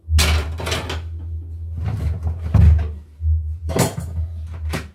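Plastic housing and loose cover parts of a home embroidery machine handled on a wooden workbench: a series of knocks and rattles. The loudest is a thump about three seconds in as the machine is set down upright.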